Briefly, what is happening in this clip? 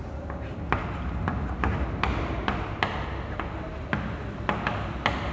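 Chalk tapping and scratching on a blackboard as words are written.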